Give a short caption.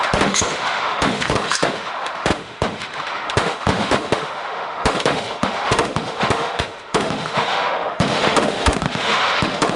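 Dense, irregular gunfire from several rifles on a shooting line, the shots coming at uneven intervals and often overlapping. Among them is a 5.56 AR-15 fitted with an Ultradyne Apollo muzzle brake.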